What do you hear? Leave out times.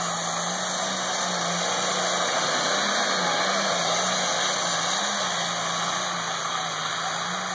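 International 1066 tractor's diesel engine at full throttle under heavy load, dragging a weight-transfer sled.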